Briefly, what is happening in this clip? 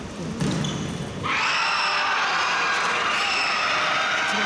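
Table tennis ball clicking off bats and table in a short rally.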